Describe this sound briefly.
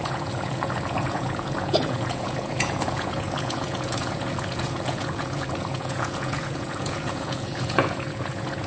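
Tauco sauce with mujair fish boiling in a pan, a steady bubbling, with a few sharp knocks of a spatula on the pan.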